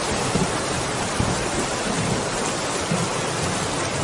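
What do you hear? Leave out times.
Steady heavy rain with thunder rumbling low several times.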